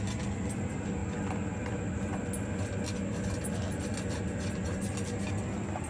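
A dog eating from a metal bowl, with many small irregular clicks and clinks. A steady low mechanical hum runs underneath.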